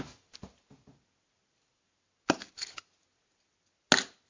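Plastic cap of a dichlorvos aerosol can knocking against a tiled wall to crush cockroaches. A few light taps come in the first second, a sharp cluster of knocks about two and a half seconds in, and a single loud knock near the end.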